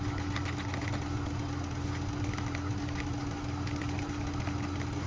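A steady low hum, with faint scattered light clicks from a spoon stirring body wash in a plastic cup.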